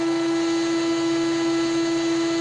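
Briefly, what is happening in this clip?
Wood-Mizer WM4500 industrial band sawmill running and sawing through a log with a steady, even whine.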